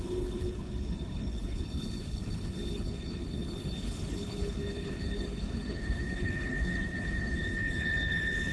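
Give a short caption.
Freight cars of a mixed freight train rolling past.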